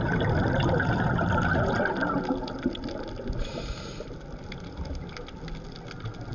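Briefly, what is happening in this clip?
Scuba regulator breathing heard underwater.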